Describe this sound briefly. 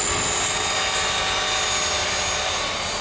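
Electric 450-size radio-controlled helicopter in a Hughes 500 scale body flying: a steady whine from its motor and drive gears over the rotor blade noise.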